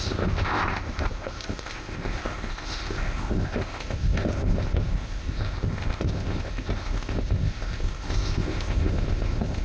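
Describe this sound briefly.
Wind buffeting a GoPro's microphone while a mountain bike rides downhill over a dirt and gravel trail. Tyres crunch on the dirt and gravel, and the bike makes frequent short knocks and rattles over bumps.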